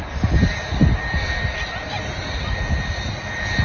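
Outdoor field ambience: an irregular low rumble, typical of wind on the microphone, is heaviest at the start. A steady high whine comes in about a second in, with faint distant shouts from players over it.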